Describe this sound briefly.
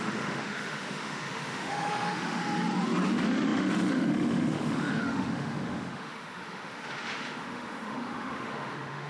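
B&M hyper coaster train running along its steel track past the listener.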